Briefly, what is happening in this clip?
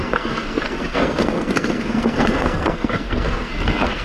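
Mountain bike riding down a dry, stony dirt singletrack: tyres crunching and rolling over loose dirt and rocks, with the bike rattling and clacking over bumps. Sharp knocks now and then.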